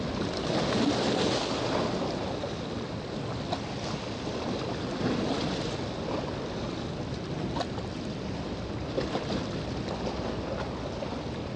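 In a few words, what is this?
waves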